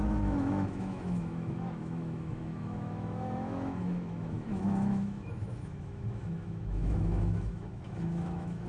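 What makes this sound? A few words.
car engine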